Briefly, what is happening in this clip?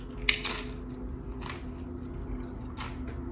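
Close-up eating of tortilla chips with guacamole.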